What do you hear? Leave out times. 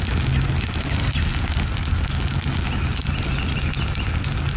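Welcome mat burning on a charred tree stump: fire crackling, with scattered sharp pops and snaps over a steady low rumble.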